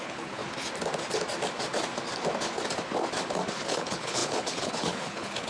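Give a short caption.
Scissors cutting and scraping through the packing tape on a cardboard box.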